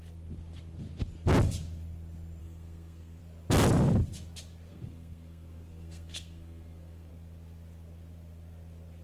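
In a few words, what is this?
thud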